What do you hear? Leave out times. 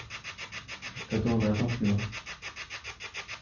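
Spirit box sweeping through radio stations: a rapid, even pulsing hiss of static.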